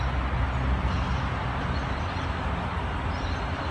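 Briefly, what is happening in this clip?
Electric suburban train approaching, still some way off: a steady low rumble and hiss of wheels on the rails.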